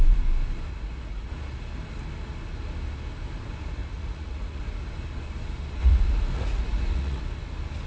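Steady low hum of background noise, with two brief, dull low thumps: one just after the start and one about five and a half seconds in.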